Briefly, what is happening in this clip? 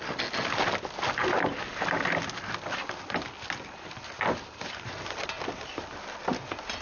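Clicks, knocks and rustling of hands working with tools and materials.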